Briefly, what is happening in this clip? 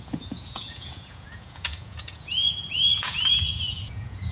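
Wild birds singing and chirping, including a short phrase of quick repeated notes heard several times. Scattered sharp knocks and clunks come through it.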